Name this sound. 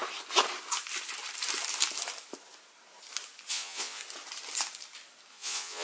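plastic film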